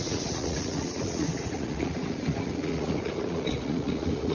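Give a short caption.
Pt47-65 steam locomotive passing with its train.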